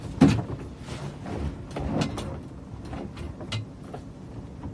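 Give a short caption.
Scattered clicks, taps and knocks of objects being handled close to the microphone, with a few sharper knocks, one early and two close together late on.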